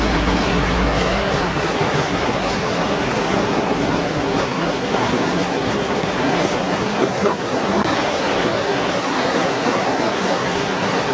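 Ocean surf breaking and washing up a sandy beach: a steady, loud rushing.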